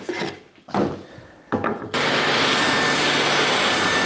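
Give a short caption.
A few short Japanese saw rasp strokes on a sapele board's curved edge.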